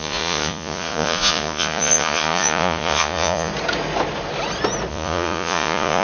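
Inside a moving car: steady road and engine noise with scattered clicks and rattles, and a few short high chirps and squeaks.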